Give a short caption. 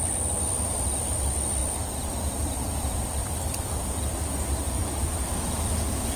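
Open-field ambience.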